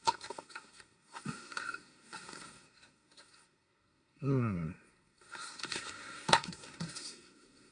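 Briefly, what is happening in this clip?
Hard plastic toy blast-shield pieces being handled and knocked against each other: scattered clicks and knocks with light rubbing between them.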